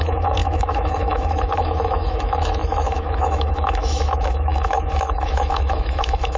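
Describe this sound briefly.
Dog scooter rolling fast over a dirt road: a steady rumble of tyres and wind buffeting the scooter-mounted camera, with a steady hum and scattered ticks of grit under the wheels.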